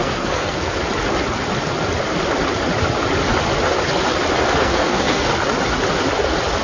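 Fast river current rushing steadily.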